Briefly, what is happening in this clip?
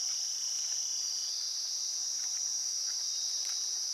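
Insect chorus chirring steadily at a high pitch.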